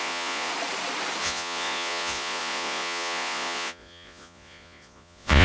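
Steady rush of a mountain stream, with two faint clicks. About three and a half seconds in it cuts off abruptly to near silence, and near the end a sudden loud, deep noise begins.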